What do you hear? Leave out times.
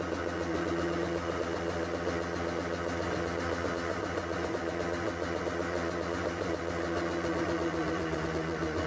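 The 2005 Yamaha Blaster's freshly rebuilt air-cooled single-cylinder two-stroke engine running through its FMF Powercore 2 exhaust.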